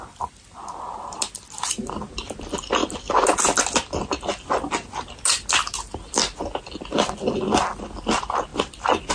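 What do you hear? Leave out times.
Close-miked eating sounds: noodles of spicy ramen slurped in and chewed, with many short wet mouth clicks and smacks.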